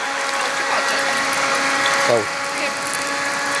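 Small battery-powered fan running steadily with a whirring hum, blowing air onto charcoal embers in a grill to make them draw. A voice cuts in briefly about halfway through.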